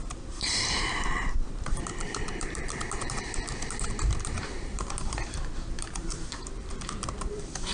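Typing on a computer keyboard: a run of quick keystrokes entering a password, with a brief louder rushing sound between about a half and one and a half seconds in.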